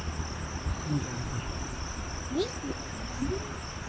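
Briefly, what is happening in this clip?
Insects chirring steadily in a high, finely pulsing trill over a low rumble.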